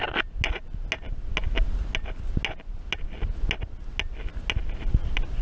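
Footsteps of someone walking at a steady pace: sharp, even steps about two a second, over a low steady rumble.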